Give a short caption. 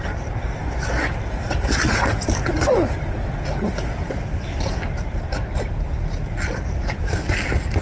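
Boxing glove punches landing on pads.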